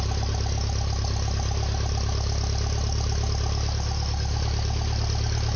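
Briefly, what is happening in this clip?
1950 Ferguson TED20 tractor's four-cylinder petrol engine being started: after a few faint clicks.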